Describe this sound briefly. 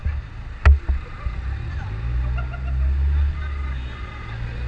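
City road traffic.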